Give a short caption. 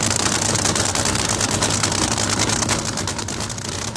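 Drag boat's engine running loudly at a steady speed, with a rough crackle over a constant low drone.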